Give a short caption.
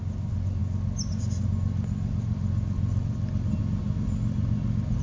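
Union Pacific diesel locomotive approaching: a steady low engine rumble that grows slowly louder.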